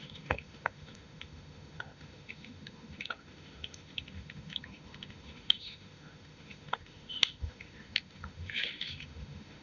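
Thick yogurt squeezed from a plastic pouch and landing on spice-coated raw chicken in a bowl: faint wet squishes with scattered light clicks.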